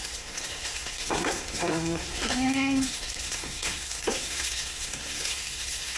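Leftover cooked rice sizzling as it fries in ghee in a nonstick pan, with a spatula stirring and scraping it in short strokes. A brief pitched sound about two seconds in.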